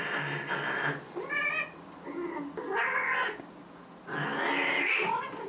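Cats caterwauling during a mating tussle between a female in heat and a neutered tom holding her by the scruff: about four long, wavering yowls, the loudest near the end as the two break apart.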